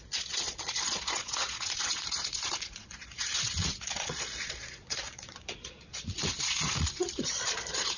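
Small plastic bags of diamond painting drills being handled and crinkled, with irregular light rustles and clicks as the bags are opened and the drills tipped out.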